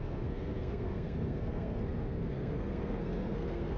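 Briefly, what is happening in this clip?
Off-road side-by-side engine running under way on the trail, with wind buffeting the microphone.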